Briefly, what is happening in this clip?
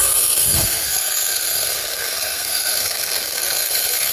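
Fishing reel working against a hooked shark: a steady mechanical whir with a wavering tone.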